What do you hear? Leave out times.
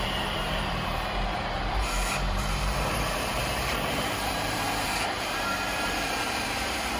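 Electric drive motors and gearing of a radio-controlled model tractor or dozer whining as it works.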